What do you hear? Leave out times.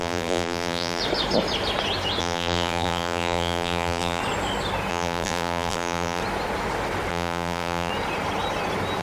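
Outdoor river ambience.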